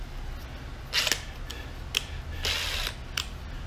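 Clicks and brief scuffing noises of a clear plastic gauge-cluster lens being handled, coming a few times, over a steady low hum.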